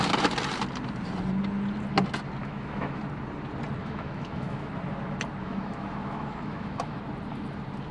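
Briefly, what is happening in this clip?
A man chewing a big bite of a crispy fried chicken sandwich in a car.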